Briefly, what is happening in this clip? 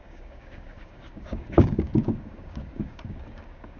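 A dog panting close by.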